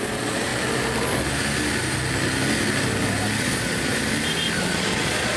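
Handheld power drill running steadily, its bit boring into the edge of a painted wooden sign.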